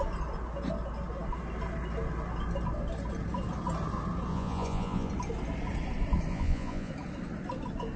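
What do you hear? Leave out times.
Bells on a grazing flock of sheep, many small clinks and tinkles overlapping without pause.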